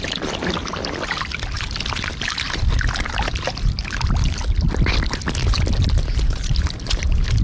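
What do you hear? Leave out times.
Wet splashing, slapping and squelching of many catfish writhing together in shallow muddy water, with a few louder low thumps.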